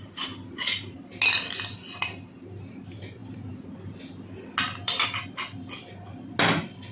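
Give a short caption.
Metal spoon clinking against dishes while food colouring is scooped and spooned into a hollowed-out lemon: about a dozen sharp clicks in irregular clusters, with quiet gaps between them.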